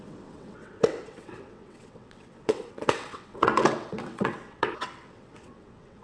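Kitchen utensils clicking and knocking against dishes and containers: a run of sharp, irregular knocks, about eight of them, bunched together near the middle.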